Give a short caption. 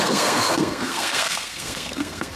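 StrikeMaster ice auger running and grinding its bit through lake ice.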